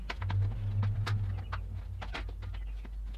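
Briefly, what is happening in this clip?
Gloved hands prying and tugging at the stuck snap-on lid of a white plastic five-gallon paint bucket: scattered sharp clicks and knocks of the plastic rim.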